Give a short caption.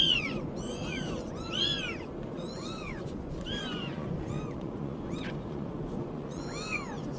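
Several young kittens mewing again and again, short thin high mews that each rise and fall, some overlapping, over a steady low background rumble.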